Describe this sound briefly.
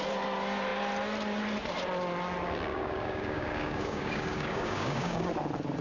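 Seat Cordoba WRC rally car's turbocharged four-cylinder engine at full throttle, passing close by on gravel.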